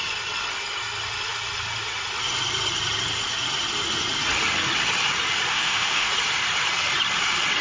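Electric motors and gearboxes of two RC cars, an SG 1612 buggy and a 1/12 Jeep Willys, running flat out against each other in a rope tug of war, a steady high-pitched whine over the noise of wheels spinning in sand. It gets louder about two and a half seconds in and again about halfway through.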